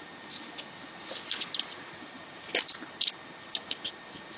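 Trading cards being handled and slid against each other: a soft swish of card on card about a second in, then three light clicks.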